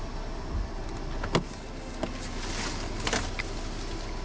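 Vehicle engine idling steadily, with a few sharp knocks or clicks over it, the sharpest about one and a half seconds in.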